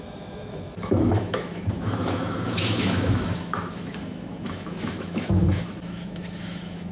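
Kitchen clean-up sounds: a sharp clunk about a second in, then a couple of seconds of hissing liquid with scattered knocks, and another clunk near the end.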